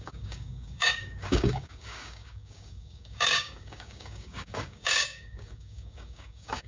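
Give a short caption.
Breaker bar and socket loosening the cylinder head bolts on a GM 6.5 L diesel.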